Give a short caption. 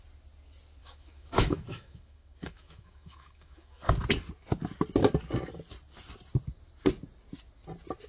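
Split firewood pieces clunking against one another as they are handled and dropped onto a pile.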